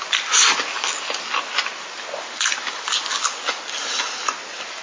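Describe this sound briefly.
Close-miked chewing of kimchi and rice: wet, crisp crunching and smacking mouth sounds.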